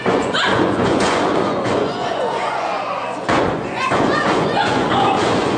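Heavy thuds on a wrestling ring's mat, one about a third of a second in and a louder one about three and a half seconds in, amid shouts from spectators and wrestlers.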